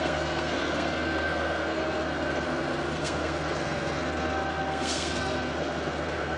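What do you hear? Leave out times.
Diesel locomotive engine running steadily close by.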